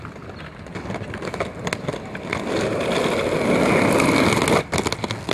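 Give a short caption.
Inline skate wheels rolling over pavement.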